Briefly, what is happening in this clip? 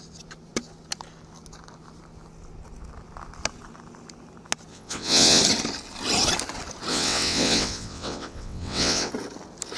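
Brushless electric RC truck driven hard over dirt.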